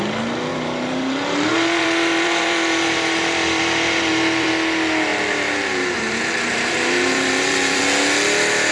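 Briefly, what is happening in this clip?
Hot rod pulling tractor's V8 engine at high revs under full load, dragging a weight-transfer sled.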